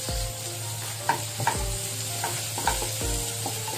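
A wooden spatula stirs and scrapes sliced onions and ginger-garlic paste around a non-stick pan in repeated strokes, over a steady sizzle of oil frying.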